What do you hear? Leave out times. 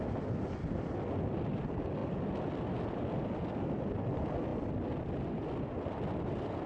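Boeing 777-200's two GE90 turbofan engines at takeoff thrust, heard from behind: a loud, steady roar as the airliner rolls down the runway, lifts off and climbs away.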